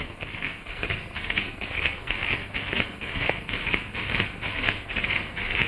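Many children's feet marching in step on a dirt road, a steady rhythm of about two steps a second that starts suddenly.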